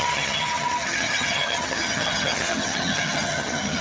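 Intercity passenger coaches behind an electric locomotive rolling past, a steady wheel-on-rail rumble and rush. A thin high tone fades out about a second in, and a few low knocks of wheels over rail joints come near the end.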